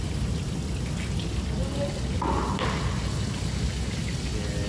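Water from a garden hose spraying and pattering onto a plastic sheet, a steady hiss. Two sharp knocks about two and a half seconds in.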